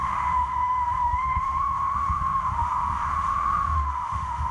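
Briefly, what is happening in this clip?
Wind whistling over a kite's flying line and the camera clipped to it: a steady high whistle that wavers slowly in pitch, over heavy wind rumble on the microphone.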